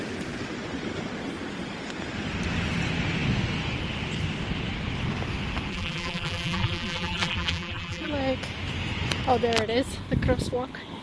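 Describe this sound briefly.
Steady outdoor background noise of wind and distant traffic.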